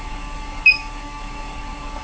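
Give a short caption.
BBQ Guru DigiQ DX2 temperature controller giving short high beeps as its buttons are pressed to lower the set temperature, six beeps at uneven intervals. Its blower fan runs underneath with a steady hum.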